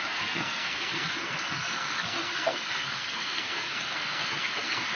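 Swollen stream water rushing and churning as white water out of a culvert: a steady rush of water.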